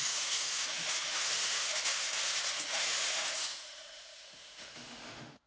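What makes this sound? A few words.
angle grinder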